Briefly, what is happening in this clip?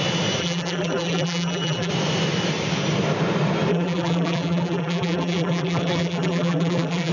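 Jet dragsters' jet engines running loud and steady on the starting line.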